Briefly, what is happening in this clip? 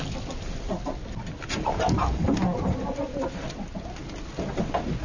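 Dry rabbit feed poured from a plastic pot into a metal hopper feeder.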